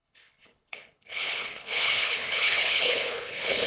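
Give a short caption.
A few faint clicks.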